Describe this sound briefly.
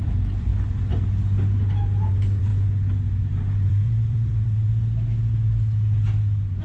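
Caterpillar D4C bulldozer's diesel engine running steadily as the dozer backs off its trailer and tracks up a gravel driveway.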